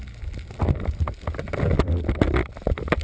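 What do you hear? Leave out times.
Boat underway: a low rumble with many irregular knocks and splashes as the hull meets the chop, and wind buffeting the microphone.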